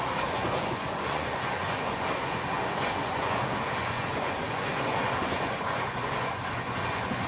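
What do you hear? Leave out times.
LHB passenger coaches running at high speed, heard close from the coach doorway: a steady, loud rolling roar of wheels on rail, with rapid clickety-clack over the rail joints.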